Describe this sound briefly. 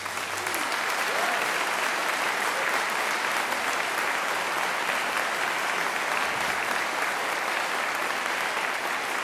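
Audience applauding in a concert hall.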